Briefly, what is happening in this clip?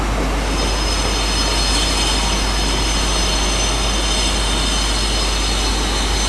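English Electric Class 55 Deltic diesel locomotive running past at speed with its train, its twin Napier Deltic engines making a heavy, steady noise.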